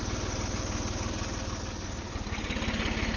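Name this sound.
tractor engine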